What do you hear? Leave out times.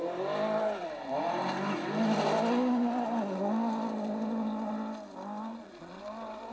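Rally cars speeding along a gravel stage, engines revving up and dropping through gear changes, with gravel hiss.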